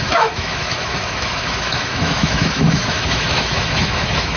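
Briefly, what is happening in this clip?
Pieces of turkey neck sizzling as they sear in a pan, stirred and turned with a fork and a slotted spatula.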